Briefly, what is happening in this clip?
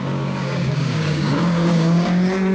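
Lada 2107 rally car's four-cylinder engine driven hard on loose dirt, its pitch repeatedly climbing under full throttle and dropping sharply at gear changes and lifts, several times.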